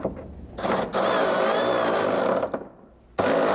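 Milwaukee cordless electric ratchet driving a rock-slider mounting bolt tight. A few light clicks come first, then the motor runs for about two seconds with a wavering whine, and gives a second short burst near the end.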